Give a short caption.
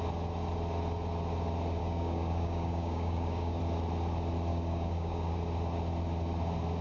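Cessna 150's Continental O-200 four-cylinder engine and propeller droning steadily in cruise flight, heard from inside the cockpit as a loud, even low hum.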